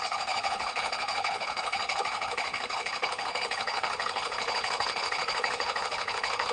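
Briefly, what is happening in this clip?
Märklin 16051 compound twin-cylinder horizontal stationary steam engine running steadily on live steam.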